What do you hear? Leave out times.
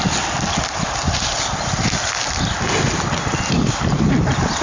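Holstein heifers feeding at a hay bunk: irregular low knocks and thuds as they jostle and pull at the hay against the metal rails.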